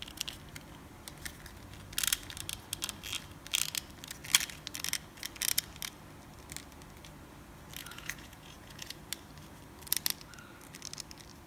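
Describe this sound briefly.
Scattered small clicks and scrapes of hard plastic parts of an anime figure being handled and worked loose by hand, over a steady low hum.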